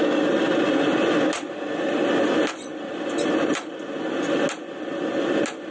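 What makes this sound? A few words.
hammer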